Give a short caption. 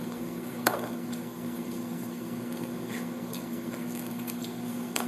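A toddler eating small finger food from a plastic high-chair tray: faint chewing and a few sharp clicks of fingers and food on the tray, over a steady low hum.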